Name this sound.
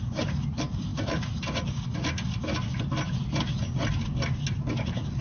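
caliper bolt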